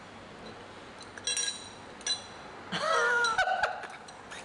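A glass bottle clinking and ringing a few times as it is handled, with a woman's short laugh about three seconds in.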